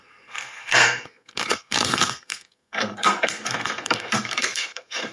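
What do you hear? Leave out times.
Blue shipping tape being peeled off a new refrigerator's plastic door bins, with irregular sharp clicks, short rips and knocks from the plastic being handled.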